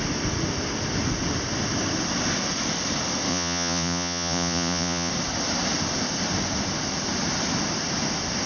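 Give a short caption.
A tall waterfall pouring down a cliff into its plunge pool: a loud, steady rush of falling water heard close to the base of the falls.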